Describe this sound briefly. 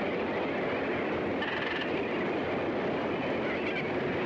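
Steady rushing noise of sea and wind, loud and unbroken.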